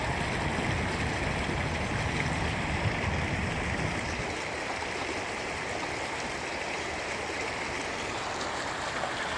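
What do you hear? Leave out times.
Shallow stream flowing over rocks, a steady rush and gurgle of water with a small cascade spilling between boulders.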